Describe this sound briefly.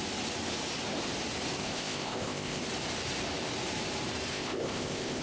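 Steady loud rushing machine noise from running tin-plate printing machinery.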